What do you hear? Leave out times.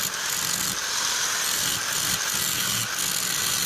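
Angle grinder with an abrasive disc grinding steel on a gear's teeth, shaping the welded-up repair: a steady, loud running whine and grinding hiss, broken by frequent sharp ticks as the disc meets the teeth.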